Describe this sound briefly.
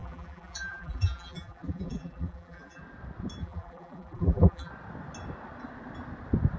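Wind chimes ringing and clinking irregularly in a gusty wind ahead of a thunderstorm.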